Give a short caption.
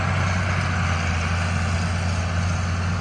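John Deere tractor engine running steadily under load while pulling a rotary cutter through brush.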